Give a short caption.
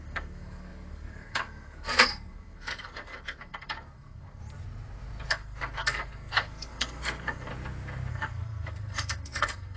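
Steel hand tools clicking and clinking against the nuts and stud of a Ford EcoSport's front stabilizer link as a ring spanner is worked on the link.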